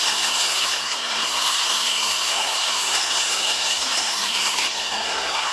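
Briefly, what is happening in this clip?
Large sawmill band saw ripping a log lengthwise: a loud, steady, high-pitched noise from the blade cutting through the wood.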